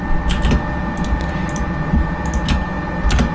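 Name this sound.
keyboard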